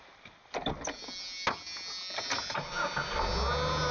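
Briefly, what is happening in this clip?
A few sharp clicks and knocks.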